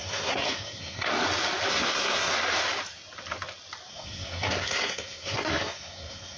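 Dry, crisp sev (fried gram-flour noodles) being poured into a kadai of cooked masala: a rustling, crunching pour lasting about two seconds. Then a few short strokes of a wooden spatula in the pan.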